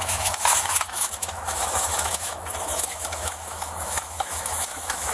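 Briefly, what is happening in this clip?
Handling noise on an Axon Body 3 body-worn camera: rustling, scraping and scattered clicks as it shifts against the wearer's uniform, over a steady low hum.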